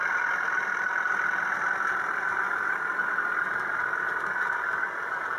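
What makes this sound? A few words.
model train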